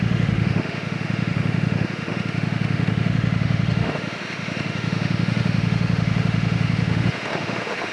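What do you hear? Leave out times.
Ducati Panigale V4's V4 engine idling steadily in neutral.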